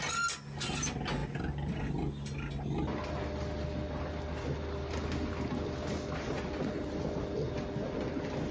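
Pigs in a pig house: a short, high piglet squeal in the first second. From about three seconds in, pigs grunt and snuffle close by over a steady mechanical hum.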